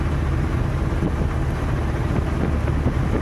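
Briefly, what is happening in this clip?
Light aircraft's piston engine and propeller running at low power while taxiing, heard from inside the cockpit with wind rushing on the microphone.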